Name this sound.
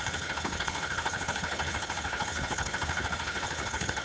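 engine starter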